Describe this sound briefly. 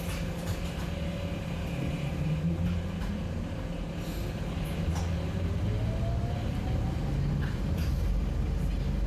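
Cabin sound of a ZiU trolleybus under way: a steady electrical hum over road rumble.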